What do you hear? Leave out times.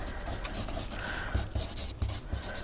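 Wooden pencil writing on cardstock, the lead scratching across the paper in a run of short strokes.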